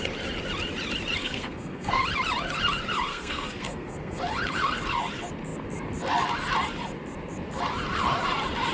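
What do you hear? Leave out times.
Daiwa Saltist 4000 spinning reel being cranked in over a steady wash of wind and water.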